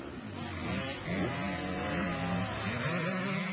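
Dirt bike engine revving up and down in short blips, its pitch rising and falling several times.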